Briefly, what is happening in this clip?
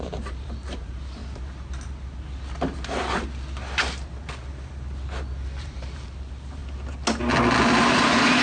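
A few light handling clicks.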